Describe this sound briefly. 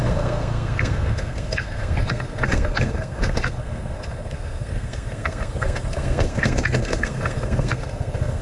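Honda ADV150 scooter riding over a rough dirt track: a steady low rumble of its single-cylinder engine and the ride, with frequent short knocks and rattles as it goes over the bumps.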